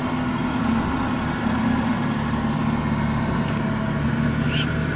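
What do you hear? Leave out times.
A motor vehicle's engine idling steadily with a low hum.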